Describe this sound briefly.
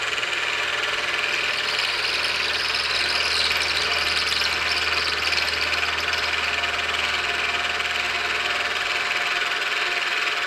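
Milling machine running a 3/16 end mill at about 1120 RPM, cutting a radius while a stepper motor slowly turns the rotary table under it: a steady machining whir and hiss.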